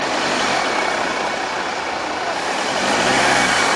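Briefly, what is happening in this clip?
Jeep Wrangler Rubicon's engine pulling under load as the four-door Jeep ploughs through deep snow, over a steady rushing noise.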